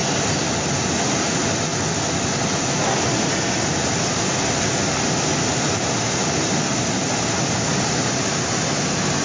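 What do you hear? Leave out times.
Bubble-type fruit and vegetable washing machine running, air bubbling up through the water in its stainless steel tank with a steady churning rush.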